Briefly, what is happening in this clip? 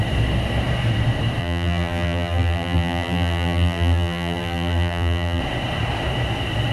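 Toronto Rocket subway train running along the platform: a steady low rumble with a steady high whine above it.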